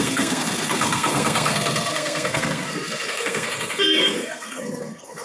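Street traffic: a motor vehicle engine running close by with a fast rattle, then one short horn honk about three and a half seconds in.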